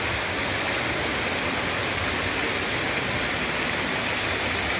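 Indoor fountain's water jets splashing steadily into its pool, an even rushing hiss.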